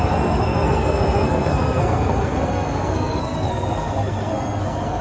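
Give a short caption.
Candy front-loading washing machine's drum motor spinning with a steady high whine.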